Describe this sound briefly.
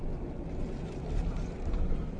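Steady low rumble of a vehicle's engine and tyres, heard from inside the cabin while driving.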